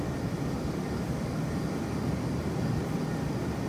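Large industrial drying fans running steadily, a constant low rush of moving air with no change in level, keeping air flowing over stacked crates of drying grapes.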